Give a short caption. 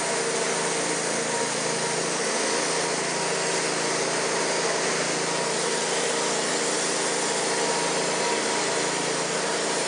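Steady, unbroken drone of running machinery, an even rushing noise with several low humming tones held throughout.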